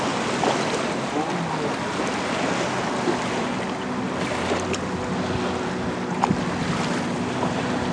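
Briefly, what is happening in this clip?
Yamaha WaveBlaster jet ski's two-stroke engine running and changing pitch as it turns and spins on the water, with the hiss of spray and wind on the microphone.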